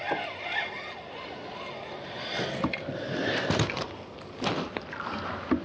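Spinning reel being cranked in a steady rhythmic whir as a hooked burbot is reeled up, then splashing water as the fish thrashes at the surface beside the kayak, with a few knocks.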